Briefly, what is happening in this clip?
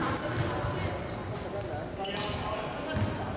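A basketball bouncing on a hardwood gym floor during full-court play, with short high sneaker squeaks and players' voices echoing around the hall.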